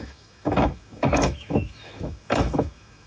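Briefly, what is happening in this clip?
Irregular thumps and clunks, about a dozen.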